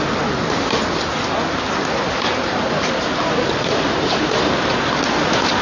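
Tennis balls struck with rackets during a rally: sharp single knocks about every second and a half, then coming closer together near the end, over a steady low background hiss.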